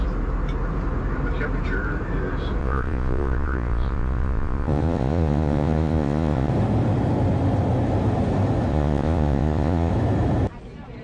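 Jet airliner cabin noise in flight: a steady low engine drone and rushing air, with faint voices in the first half. About halfway through it turns to a louder, fuller rush, then cuts off sharply near the end, giving way to quieter room sound.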